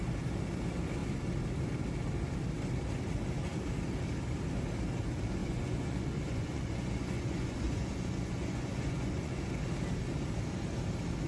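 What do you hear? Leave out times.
Steady road and engine noise heard inside a car's cabin while driving at speed, a low rumble that does not change.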